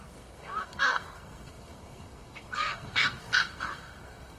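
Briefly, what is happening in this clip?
Common ravens calling.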